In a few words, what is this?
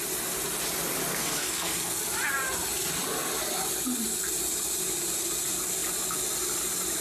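water tap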